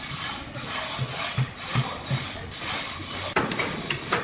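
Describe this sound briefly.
Sawmill machinery running: a steady mechanical din full of clanks and clicks, with a few heavy low thumps.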